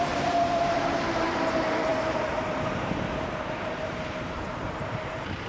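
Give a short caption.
Road traffic noise with a vehicle passing.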